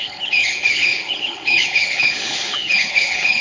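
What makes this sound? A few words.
birds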